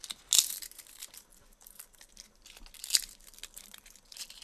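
Dried chili peppers being crushed and broken apart between the fingers, a dry crackling and crunching with a few sharp snaps.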